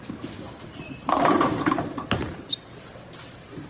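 A bowling ball rolling down the lane, then crashing into the pins about one and a half seconds in, with the pins clattering for about a second.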